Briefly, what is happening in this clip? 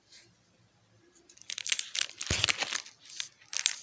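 Photo album pages and their plastic photo sleeves crinkling and rustling as they are handled and turned.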